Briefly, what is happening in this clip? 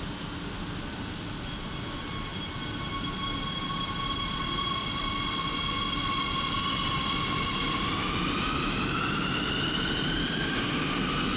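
Madrid Metro Serie 8000 train's electric traction whine over wheel-on-rail rumble.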